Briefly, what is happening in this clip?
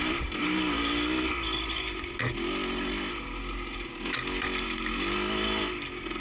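Dirt bike engine revving up and down under constant throttle changes while riding a rough dirt trail, with frequent sharp knocks and rattles from the bumps.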